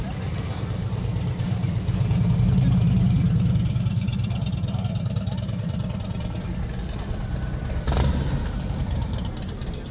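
A car engine idling steadily, swelling a little a couple of seconds in, with one sharp knock near the end.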